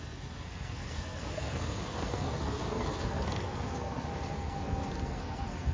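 A silver hatchback car driving past close by and on away down a cobblestone street, its engine and tyres making a steady low rumble on the paving stones. The rumble grows louder from about half a second in and holds.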